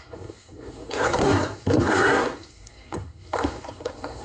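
Clicks and scrapes of a hard-plastic Beyblade top being worked in the fingers as its metal part is pried loose, with one louder scraping rustle about a second in.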